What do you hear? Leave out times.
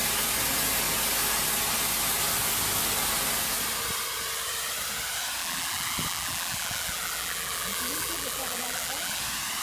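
High-pressure water jet from a robotic nozzle head blasting rust and coating off a steel storage tank wall. It makes a loud, steady hiss with a sweeping, wavering tone.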